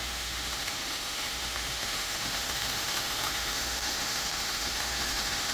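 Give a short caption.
Cubes of paneer sizzling steadily in shallow oil in a pan, browning on their first side.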